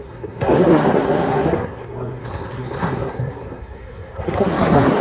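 Small waves washing against a stone breakwater, two surges, each swelling and fading over about a second, one about half a second in and one near the end.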